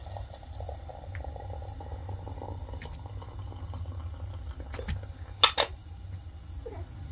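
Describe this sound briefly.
Small propane-fed gas burner running under a kettle, a steady low rumble of the flame.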